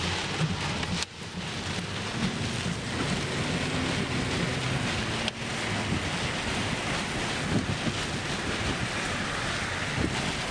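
Heavy rain and wind beating on a car, heard from inside the moving vehicle, with the engine running low and steady underneath.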